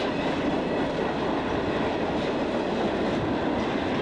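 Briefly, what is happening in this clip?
Mixed freight cars of a long train (tank cars, boxcars, covered hoppers) rolling past close by: a steady noise of steel wheels on rail, with wheel clatter over the track.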